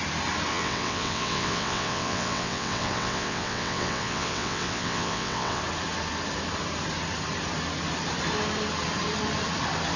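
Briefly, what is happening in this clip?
Woodmaster WM-1325RS CNC router running, its spindle machining a wood panel under the dust-extraction hood.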